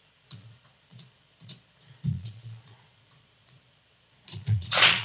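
A few faint computer mouse clicks while sliders are dragged, then a breath drawn in near the end.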